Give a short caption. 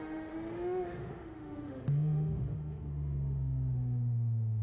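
Porsche 991 GT3's naturally aspirated flat-six idling steadily.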